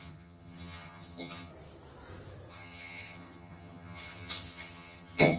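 Hands rubbing and mixing flour in a steel plate, a soft rustling with small clicks, then a steel tumbler clinks against the plate twice near the end, the second clink sharp, loud and ringing.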